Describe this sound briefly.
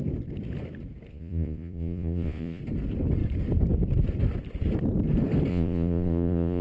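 Wind buffeting a helmet camera's microphone during a fast ski descent, a heavy low rumble, with skis hissing and scraping over the snow.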